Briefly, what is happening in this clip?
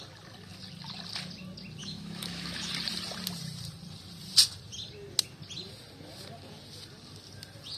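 Wet cast net being hauled out of the water, water streaming and splashing off the mesh.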